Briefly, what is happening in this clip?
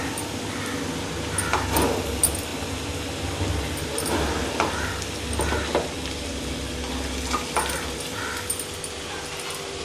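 Oil sizzling in a non-stick wok as raw chicken drumsticks are put into fried garlic and onion, with scattered knocks of a metal spoon and the pieces against the pan.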